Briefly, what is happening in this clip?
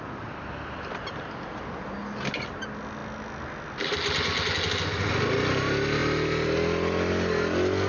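Small motor scooter engine running, with a few light clicks.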